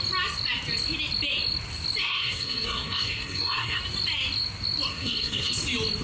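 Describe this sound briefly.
A steady, high, pulsing chirp like crickets, with indistinct voices over it.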